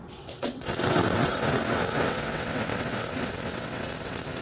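MIG welding arc on solid (hard) wire, laying a small tack weld on a steel pipe joint. The arc stutters a few times as it strikes, then burns steadily for about four seconds.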